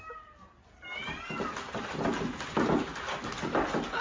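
A puppy whimpering in a few thin, high whines, then a run of knocks and clatter as a plastic skateboard is knocked about on a wooden floor.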